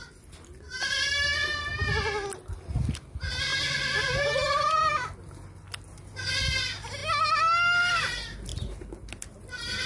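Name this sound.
goat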